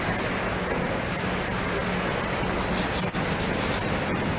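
A gloved hand rubbing across the face of a plywood sheet, feeling for hollows and unfilled knot holes before puttying. There are a few quick brushing strokes about three seconds in, over a steady low hum.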